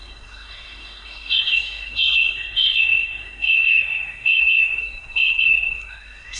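A bird calling: a run of about seven or eight short, clear notes about half a second apart, beginning about one and a half seconds in. The first few slide down in pitch and the rest hold one pitch, over a faint steady background hiss.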